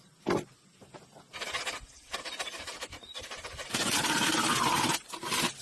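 A green bamboo pole knocks sharply once about half a second in, then rustling and scraping of bamboo and leaves through grass, loudest for about a second from four seconds in, with a short last scrape near the end.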